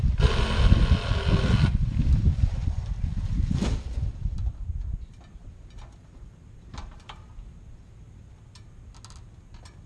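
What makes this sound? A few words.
power tool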